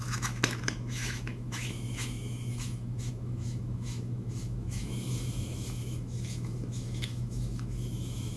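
Hands handling a flashlight: a few sharp clicks and taps about half a second to half a second in, then repeated rubbing and scraping of fingers against the body every second or two, with a louder scrape near the end.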